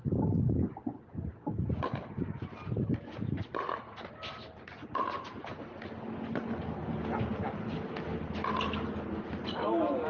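Pickleball paddles striking a hard plastic pickleball during a rally after a second serve: a handful of sharp, hollow pops one to two seconds apart, each with a brief ring.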